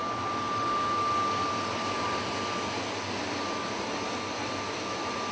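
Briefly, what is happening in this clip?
Tomato washing machine running: water spraying and churning over the produce, with a steady, even rushing noise and a thin, steady high-pitched whine.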